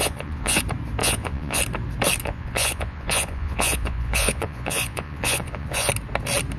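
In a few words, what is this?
ratchet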